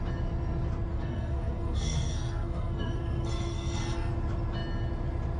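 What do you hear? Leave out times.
EMD 567 prime mover of an F7 diesel locomotive, a 16-cylinder two-stroke diesel, running steadily with a deep rumble, heard from inside the cab.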